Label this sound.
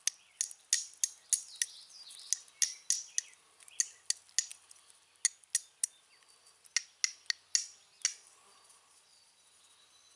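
stone chipping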